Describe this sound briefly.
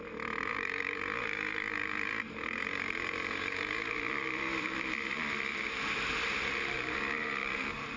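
Kawasaki KX450F four-stroke single-cylinder dirt bike engine running, its pitch rising and falling.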